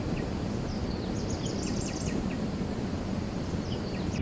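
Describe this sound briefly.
Rural outdoor ambience: insects chirring in repeated fast, high-pitched pulse trains over a steady low background hiss.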